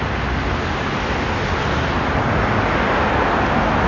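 Steady rushing outdoor background noise, growing slowly louder over the few seconds.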